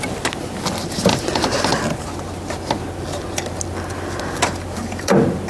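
Light plastic ticks and rustles as a gloved hand works an electrical connector onto a vapor canister purge solenoid valve, then one sharp click near the end as the connector's locking tab snaps home, the sign it is fully seated.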